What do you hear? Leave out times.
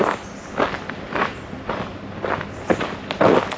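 Footsteps of a person walking along a park path at a steady pace, each step a short crunch. A faint steady low hum runs underneath.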